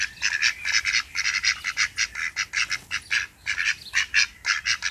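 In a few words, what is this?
duck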